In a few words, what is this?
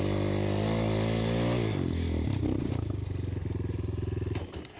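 motorcycle engine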